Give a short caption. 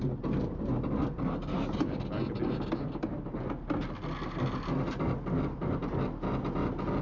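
A heavy machine's engine running steadily, with repeated sharp metal clanks and knocks over it.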